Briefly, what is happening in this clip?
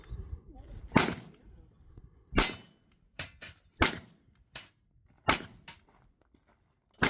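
A shot-timer beep.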